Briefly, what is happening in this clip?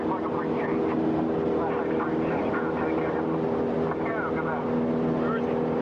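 Light aircraft's piston engine and propeller droning steadily in flight, heard from inside the cabin.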